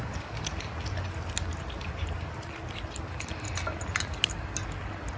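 Kittens and a cat chewing dry kibble: scattered small, crisp crunches at an irregular pace, over a steady low background rumble.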